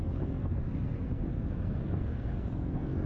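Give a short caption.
Trail motorbike engine running under way, its revs rising and falling.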